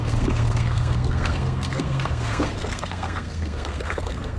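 Hooked coho salmon splashing and thrashing at the water's surface as it is brought to the net, with scattered short splashes over a steady low hum that drops away about two seconds in.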